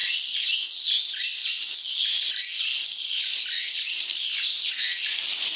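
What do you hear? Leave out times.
Recorded swiftlet calls played as a swiftlet-house lure track: a dense, unbroken, high-pitched twittering chatter of many birds.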